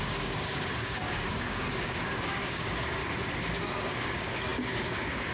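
Steady street traffic noise, a continuous rumble of vehicle engines, with one sharp knock about four and a half seconds in.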